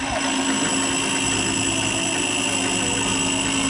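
Metal lathe running steadily as it skims a motorcycle rear sprocket hub, cutting it down so the sprocket can sit further inboard; a steady hum with a high whine over it.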